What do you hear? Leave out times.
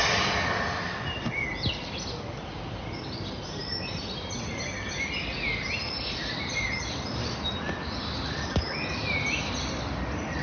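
Passing passenger train running away into the distance.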